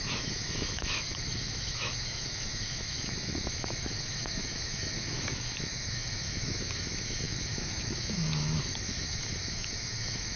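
Crickets chirping steadily in a high, evenly pulsing chorus, with a few faint sharp clicks.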